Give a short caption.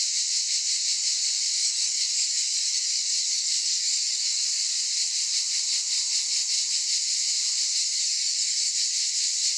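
A chorus of cicadas singing: a steady, high-pitched, buzzing drone.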